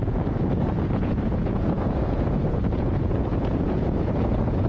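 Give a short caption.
Steady, loud wind rush buffeting the microphone, with the Porsche 718 Boxster GTS's engine and road noise mixed in underneath as the car runs at track speed.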